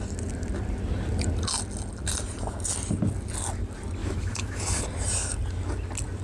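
Close-up eating sounds: a person biting and chewing crunchy food, in irregular crisp crunches.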